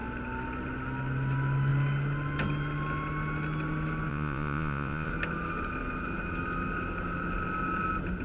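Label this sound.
rally car engine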